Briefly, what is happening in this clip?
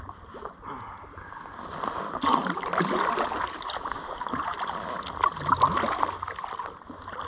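Kayak paddle strokes dipping and splashing in calm river water, coming in uneven swells.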